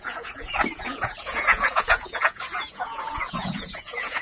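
A large flock of free-range village chickens (ayam kampung) clucking, many short calls overlapping, with many sharp clicks scattered among them.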